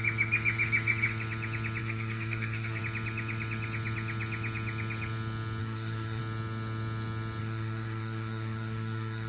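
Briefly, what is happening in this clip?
Cycplus AS2 Pro Max mini electric tyre inflator running on a motorcycle's rear tyre valve.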